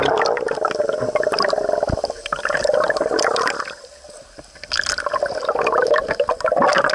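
Sea water sloshing and bubbling around a camera half in and half under the surface, with many small crackling clicks. It drops for about a second near the middle, then picks up again.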